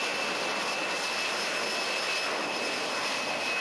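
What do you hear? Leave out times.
Airbus A320-212's CFM56 jet engines spooling up for the takeoff roll.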